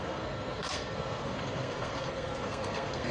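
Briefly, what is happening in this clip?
A few light clicks.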